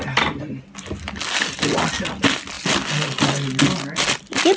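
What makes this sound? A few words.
plastic bag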